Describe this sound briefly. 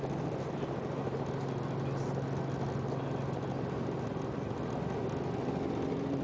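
Robinson R44 Clipper II helicopter running, heard from inside the cabin: its piston engine and rotors make a loud, steady drone over a low hum.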